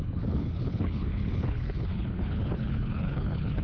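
Engines of cars racing around a dirt track, heard at a distance, with wind buffeting the microphone.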